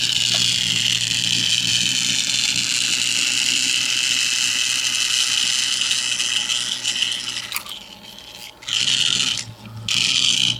Sound effects > Objects / House appliances
Electrical arcs, sparks and zaps.